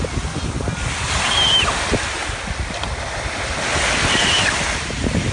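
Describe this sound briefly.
Small waves breaking and washing over a pebble beach, with wind rumbling on the microphone.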